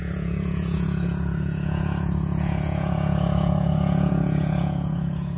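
Car engine idling: a steady low hum that swells slightly around the middle and eases off again.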